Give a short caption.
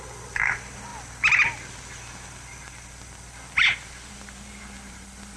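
Short, sharp animal calls, about eight of them at irregular intervals, over a faint steady hum.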